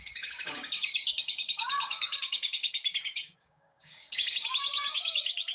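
Young lovebird giving its 'ngekek': a long, very fast, high-pitched chattering trill. It breaks off a little past halfway for under a second, then starts again.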